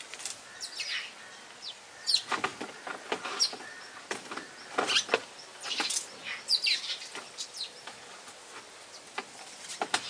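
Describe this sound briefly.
Small birds chirping now and then in short, high, falling calls.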